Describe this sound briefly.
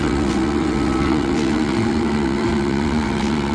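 Diesel construction machinery engine running steadily, a constant droning hum with no change in speed.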